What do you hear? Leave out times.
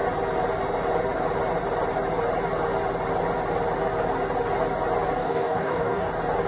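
Indesit front-loading washing machine on its spin cycle: a steady mechanical whir with a hum of several even tones, holding level throughout.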